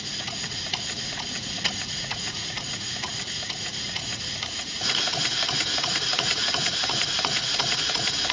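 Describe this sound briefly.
Stuart 'James Coombes' model steam table engine running steadily on live steam, its valve gear and exhaust giving a fast, even ticking beat over a constant hiss of steam escaping from its many leaks.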